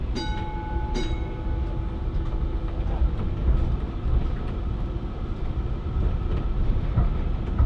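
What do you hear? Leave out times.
Tram running under way, heard from inside the cab: a steady low rumble.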